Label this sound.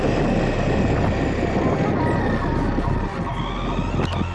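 RC car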